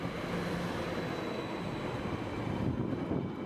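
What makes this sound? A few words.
train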